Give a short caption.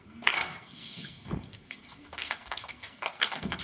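A group of children doing body percussion: uneven clusters of hand claps and thumps from patting their chests, not quite in unison.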